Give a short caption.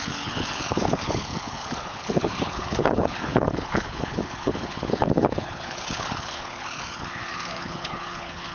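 Engine of an RC Mustang model airplane droning steadily as it flies around the field.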